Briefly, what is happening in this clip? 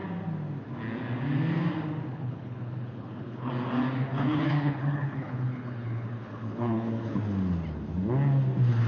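Peugeot 206 RC rally car's 2.0-litre four-cylinder engine driven hard on a tarmac stage, the revs climbing and dropping again and again with gear changes and braking.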